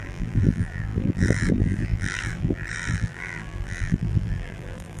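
A crow cawing about six times in quick succession, over a low rumble of wind on the microphone.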